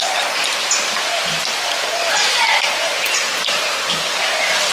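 Fingers mixing rice with fish curry on a metal plate, making faint, irregular wet clicks and squelches.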